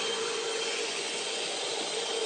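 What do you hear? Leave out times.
Hoover Elite Rewind upright vacuum cleaner running steadily, its motor giving a constant whine over the rush of suction as it is pushed across hard floors.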